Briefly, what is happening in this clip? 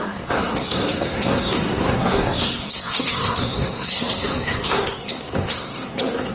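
A group of caged star finches calling with many short, high chirps, overlapping almost without a break, with scattered light clicks among them.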